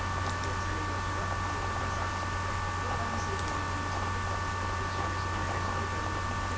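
Steady electrical hum and hiss with a few thin, high, steady whining tones over it, unchanging throughout, with a couple of faint ticks.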